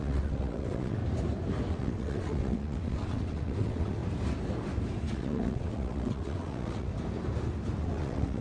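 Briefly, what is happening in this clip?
Freight train of boxcars and tank cars rolling steadily past: a continuous low rumble with many quick clicks and knocks of wheels over the rail joints.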